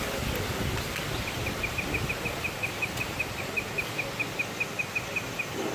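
A small animal calling: a fast, regular run of short, high chirps, about five a second, lasting about four seconds, after a few scattered chirps at the start.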